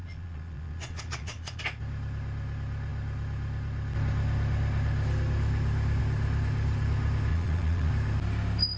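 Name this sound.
engine, hammer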